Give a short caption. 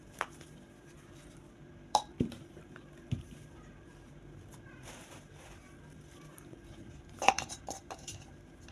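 Metal mesh strainer and plastic bowl and grinder cup handled, knocked together and set down: scattered light clicks, taps and knocks of metal and plastic, in a few short clusters.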